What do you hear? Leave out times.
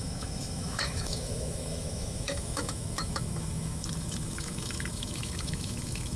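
Cooked berry mash and juice pouring from a stainless steel pot into a metal strainer over another pot.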